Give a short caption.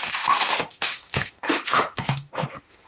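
Box of hockey trading cards being torn open and its packs and cards handled: irregular crinkling and crackling of wrappers and card stock.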